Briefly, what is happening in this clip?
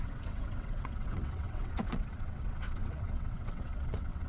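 Steady low rumble of a fishing boat's engine, with a few scattered light clicks and knocks.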